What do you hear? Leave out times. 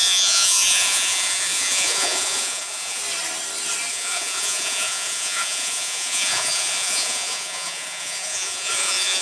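DeWalt cordless circular saw cutting through a grooved wood panel, its motor whining over the rasp of the blade.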